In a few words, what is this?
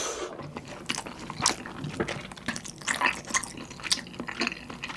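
noodle slurping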